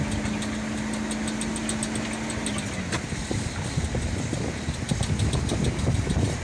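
A vehicle's engine and road noise heard from inside the moving cabin. A steady engine hum drops in pitch about two and a half seconds in, and after that irregular low knocks and rattles run over the noise.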